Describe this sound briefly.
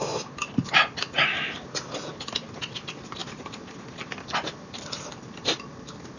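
Two people eating at a table: spoons clinking against glass cups, chewing and sipping. Small clicks are scattered throughout.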